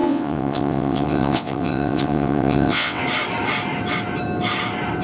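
Cab sounds of an EMD GP9 diesel locomotive getting a train under way: the engine running and steady rail noise, with a short loud tone right at the start. From about two and a half seconds in comes a repeating high squeal of wheels on the rail.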